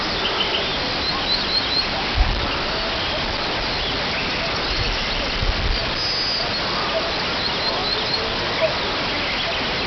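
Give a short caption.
Meadow ambience at dusk.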